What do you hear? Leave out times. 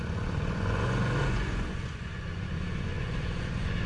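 Cruiser motorcycle engine running steadily while riding.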